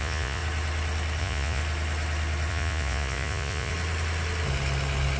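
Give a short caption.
Lifted Ford dually pickup driving on a snow-covered gravel road: a steady low engine drone with tyre and road noise.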